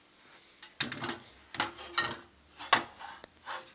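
Hard parts being handled on a workbench as a spare projection-TV CRT tube is picked up and compared: a run of knocks, clacks and scrapes starting about a second in, the loudest knock near the three-second mark.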